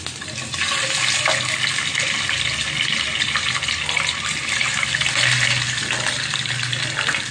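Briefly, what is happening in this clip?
Pork steak slices frying in hot oil in a pan.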